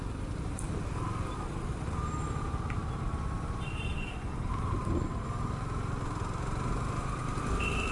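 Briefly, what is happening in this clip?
Road noise from a motorcycle riding through town traffic: a steady engine and wind rumble with a wavering whine, and a few short high beeps from traffic.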